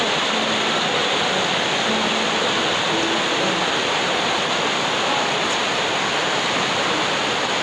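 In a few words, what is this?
rushing noise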